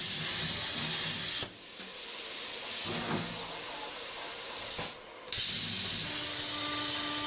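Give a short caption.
CNC plasma cutter cutting steel: a loud, steady hiss from the torch's compressed air and arc. It stops briefly and starts again six or so times as the torch moves between cuts.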